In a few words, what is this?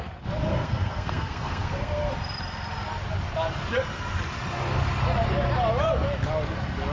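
motorcycle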